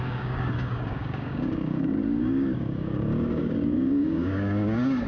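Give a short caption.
Enduro dirt bike engine heard on board while riding a dirt trail, its revs repeatedly rising and falling as the throttle is opened and closed through the gears.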